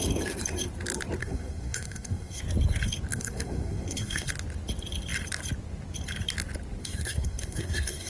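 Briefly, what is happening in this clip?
Budgerigar pecking and munching seed food from a small plastic cup: quick, irregular, faint clicks of its beak against the cup and the food.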